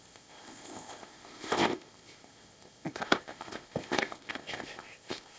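Paper gift bag crinkling and rustling as a cat rolls on it and paws and bites at it: one louder rustle about two seconds in, then a quick run of short crackles.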